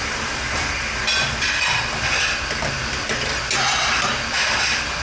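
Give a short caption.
Stainless steel pots being scrubbed by hand in a sink of soapy water.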